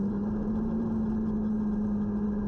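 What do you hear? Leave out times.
Restrictor-class micro sprint car's engine heard from inside the cockpit while racing on a dirt oval, with tyre and chassis rumble underneath. The engine pitch sags and climbs as speed changes through the laps.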